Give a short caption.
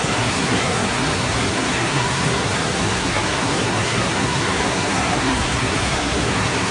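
River water spilling over a low dam and churning through the whitewater below it, a steady unbroken rush.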